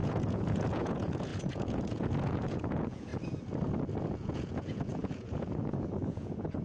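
Wind buffeting the phone's microphone on the deck of a moving passenger boat, over the steady noise of the boat's engine and wash.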